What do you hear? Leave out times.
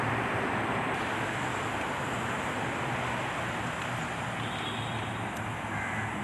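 Steady road traffic noise, a continuous hiss of passing vehicles with faint engine hum underneath.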